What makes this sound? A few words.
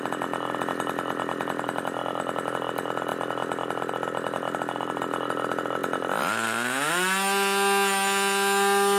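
model engine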